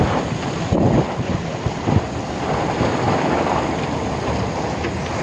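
Heavy rain and wind, a steady rushing noise, with wind buffeting the microphone in gusts.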